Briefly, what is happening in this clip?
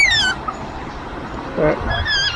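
A pet otter calling.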